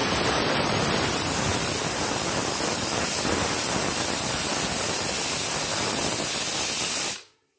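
Pressure cooker on a gas burner letting off its first whistle: a loud, steady hiss of steam venting past the weight, which cuts off suddenly near the end. The release means the cooker has reached full pressure.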